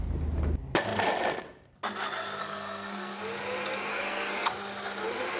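Commercial countertop blender crushing ice into a frappe slush. There is a click as the lid goes on, then the motor runs at high speed with a steady hum, and its pitch slowly rises and falls as the ice breaks down. The sound drops out briefly about one and a half seconds in.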